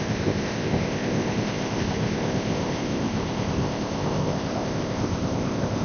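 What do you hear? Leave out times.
Small waterfall with water rushing steadily over rocks, an even, unbroken noise.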